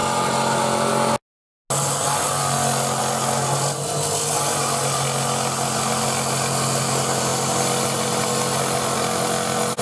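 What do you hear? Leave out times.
Homemade water-cooled stone-cutting saw running.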